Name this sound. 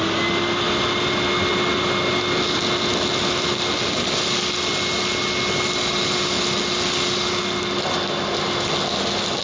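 vacuum cleaner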